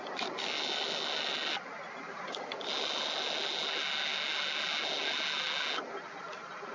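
Nikon Coolpix P1000's zoom motor whirring as the lens zooms in. It runs in two stretches with sharp starts and stops, the second ending about five and a half seconds in, with a few small clicks from the camera body between them.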